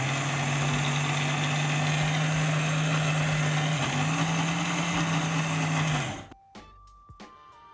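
Electric mixer grinder with a steel jar grinding soaked rice, toor dal and water into a coarse dosa batter. A loud, steady motor whir with grinding noise; the hum steps up slightly in pitch about three and a half seconds in. It is switched off suddenly about six seconds in.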